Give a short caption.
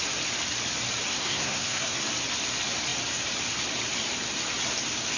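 Koi pond water running and splashing steadily, an unbroken rush with no pauses.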